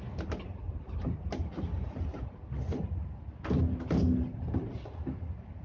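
Hard plastic bottom cover of a washing machine being handled and fitted onto the base: a run of plastic clacks and scrapes, with two loud knocks close together about halfway through.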